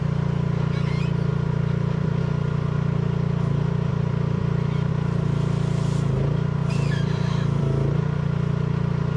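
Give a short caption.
Micro excavator's small engine running steadily, its pitch sagging and recovering several times as the hydraulics take load while the bucket digs. Short bursts of scraping and crackling from the bucket in the reeds come and go.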